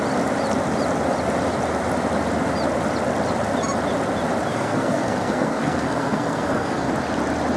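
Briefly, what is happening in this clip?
Turbulent muddy floodwater from a mudflow after rain, rushing steadily through a washed-out channel.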